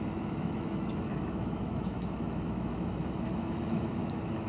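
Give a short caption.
JCB backhoe loader's diesel engine running steadily under hydraulic load as the backhoe arm digs and lifts soil.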